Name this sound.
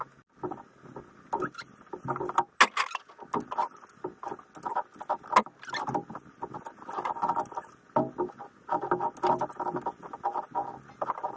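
torque wrench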